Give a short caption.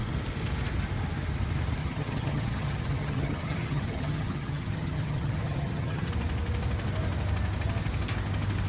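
Engines idling steadily on a river ferry carrying motorbikes, a continuous low engine sound.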